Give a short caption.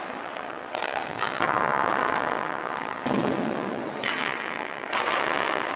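Ice hockey goalie drill: repeated sharp cracks of pucks and sticks over swells of skate blades scraping the ice, at irregular times.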